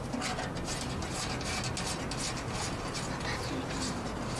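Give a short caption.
A nut being turned off a mounting bolt by hand on a steel wood stove, making faint scattered metallic clicks and scrapes over a low steady hum.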